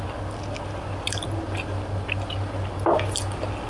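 Dal curry poured from a small stainless-steel bowl onto rice and worked in by hand, with soft wet squishing and small clicks over a low steady hum. About three seconds in comes one short, loud clunk as the steel bowl is set down on the wooden table.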